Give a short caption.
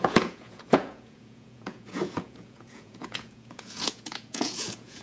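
Objects handled on a wooden desk.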